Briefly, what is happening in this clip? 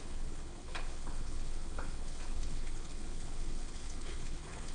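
Garlic and onion frying in oil in a nonstick pan: a steady sizzle with scattered small crackles.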